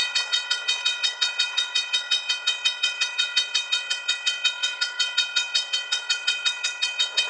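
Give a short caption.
A level-crossing bell rings steadily while a VIA Rail F40PH-2 diesel locomotive sounds its horn in several long blasts as it approaches.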